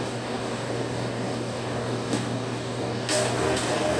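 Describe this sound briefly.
Epson L3110 inkjet printer starting its power cleaning cycle: a few clicks from the mechanism.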